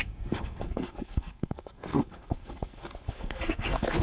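Camera being handled and repositioned on its mount: irregular knocks, clicks and rubbing close to the microphone over a low rumble.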